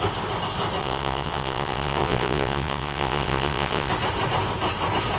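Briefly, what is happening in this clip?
Wheels and running gear of a passenger train coach running steadily over the rails at speed.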